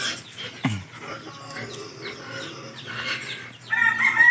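Chickens clucking here and there, then a rooster crowing loudly about four seconds in, one long held call.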